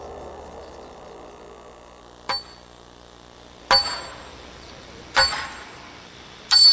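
Hammer blows on a metal chisel cutting into a limestone block: four sharp strikes about a second and a half apart, each with a short metallic ring, the first one lighter.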